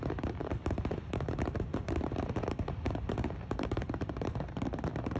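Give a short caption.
Aerial fireworks display: a few scattered bangs.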